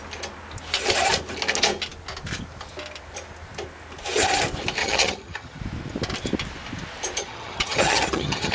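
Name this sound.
lawnmower engine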